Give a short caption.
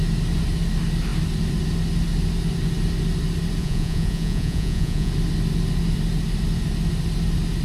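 Steady, loud drone of ship's engine-room machinery: a constant low hum and rumble.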